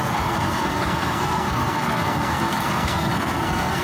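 Cooking oil being poured from a plastic jug into a saucepan, over a steady rumbling background noise.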